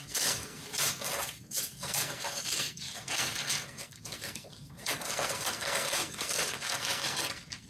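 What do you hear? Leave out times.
Unpacking a cardboard kit box by hand: cardboard sliding and scraping, plastic bags crinkling, and loose Lego bricks clicking and rattling inside their bags.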